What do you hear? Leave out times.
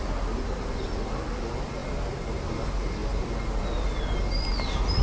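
Outdoor ambience: a steady low rumble.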